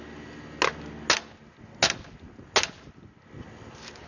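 Four sharp knocks or clicks, spaced roughly half a second to three quarters of a second apart, the second a little after a second in.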